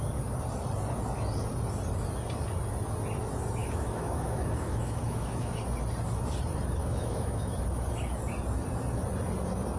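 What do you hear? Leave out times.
Insects droning steadily in a continuous high-pitched hum, with scattered short bird chirps over a low rumble.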